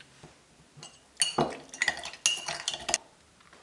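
Metal spoon knocking and clinking against the inside of a ceramic mug of cooked tapioca pearls: a quick run of clinks in the middle, with a short ring after each.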